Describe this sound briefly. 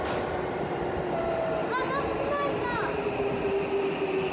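A Tokyu 9000 series commuter train standing at an underground station platform, giving off a steady hum and rumble.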